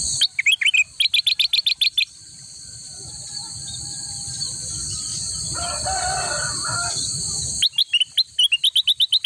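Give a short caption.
Ruby-throated bulbul singing in four loud bursts of rapid chattering notes, one of them short, over a steady high drone of insects.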